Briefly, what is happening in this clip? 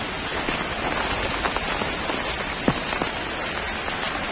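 Heavy monsoon rain falling steadily: a dense, even hiss speckled with many individual drops striking close by.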